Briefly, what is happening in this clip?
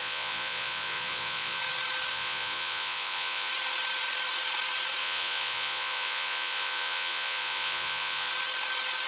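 Electric drill running steadily at speed, spinning a piece of sandal foam that is being sanded into a fishing float against sandpaper on a PVC pipe.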